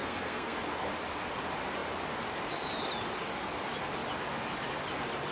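Shallow river water rushing over rocks in riffles, a steady hiss. Two faint, short, high bird chirps come through it, one near the start and one about two and a half seconds in.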